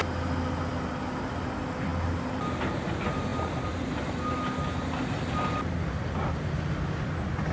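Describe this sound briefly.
Heavy machinery running beside a flooded river, under a steady rushing noise.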